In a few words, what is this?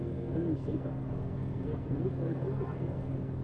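machine hum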